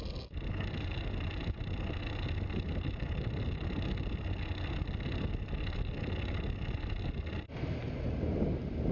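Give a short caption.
Wind buffeting the microphone of a bike-mounted action camera, over rumble from bicycle tyres on asphalt.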